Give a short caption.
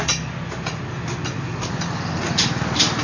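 A small engine running steadily at idle, with a few sharp chops of steel hoe blades striking the soil.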